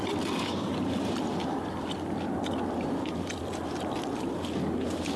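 Close-up eating: slurping rice porridge from a bowl and biting and chewing pan-fried dumplings, with many small clicks, over a steady low rumble.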